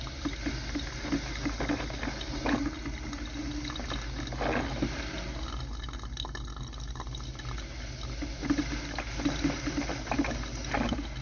Sound effects > Objects / House appliances
MACHAppl-Samsung Galaxy Smartphone, MCU Coffee Percolator, Working, Looped Nicholas Judy TDC
A coffee percolator working. Looped.
gurgle, trickle